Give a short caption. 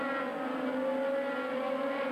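Several IndyCar race cars' 2.2-litre twin-turbo V6 engines running hard through a corner, their overlapping engine notes rising and falling as the cars pass.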